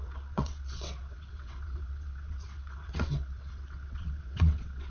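A person eating instant noodles: short slurping and chewing sounds, then the fork going back to the plate and a short thump about four and a half seconds in, the loudest sound, over a steady low hum.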